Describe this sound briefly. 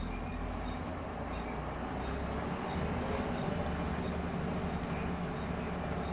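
Volvo B7RLE bus heard from inside the passenger saloon while on the move: the diesel engine and automatic gearbox pulling through changing revs, with road noise and scattered interior rattles and clicks.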